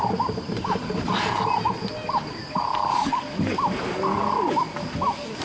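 Night-time wild animal calls: a short trilled note followed by two quick short notes, repeated about every one and a half seconds, four times. Under them runs a steady high insect tone.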